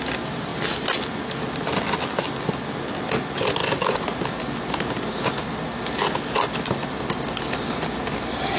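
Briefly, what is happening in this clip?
Cardboard keyboard box being handled and worked open: irregular scrapes, rustles and taps of the cardboard and its paper tape.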